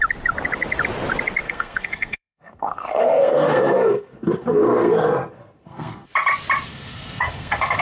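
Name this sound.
leopard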